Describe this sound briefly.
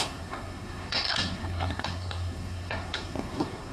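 Tire iron clinking against lug nuts as they are tightened down on a car wheel: a handful of irregular sharp metal clicks and clinks.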